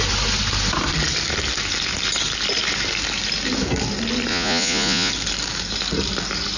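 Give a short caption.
T-bone steak sizzling as it fries in a pan, a steady crackling sizzle that slowly dies down.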